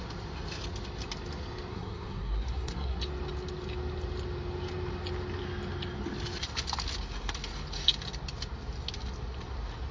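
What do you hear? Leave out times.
Low steady hum inside a car's cabin.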